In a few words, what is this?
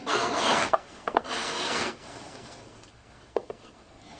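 card scraper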